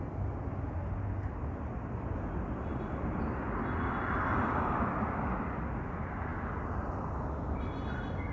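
Steady noisy rush of a large outdoor bonfire with a crowd around it, swelling a little about halfway through.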